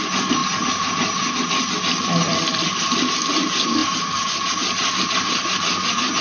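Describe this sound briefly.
Bathroom tap running steadily, water splashing over a black knit sneaker and into the sink basin, with a brush scrubbing the wet shoe.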